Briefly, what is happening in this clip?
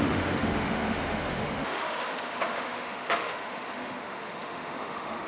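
Diesel buses running through a busy town street amid traffic noise.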